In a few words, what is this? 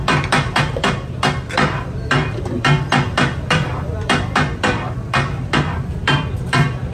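katakat blades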